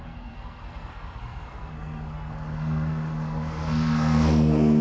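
A diesel locomotive's engine swelling steadily louder over a few seconds as it loads up, with a low hum holding the same pitch and growing louder near the end.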